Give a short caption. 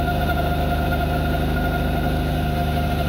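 Massey Ferguson 1020 tractor's diesel engine running steadily under load, driving a PTO snowblower that is throwing snow, heard from inside the cab.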